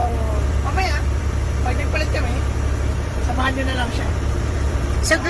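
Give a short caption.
Steady low drone of a semi truck's engine and road noise heard inside the cab while driving on the highway, with people talking over it.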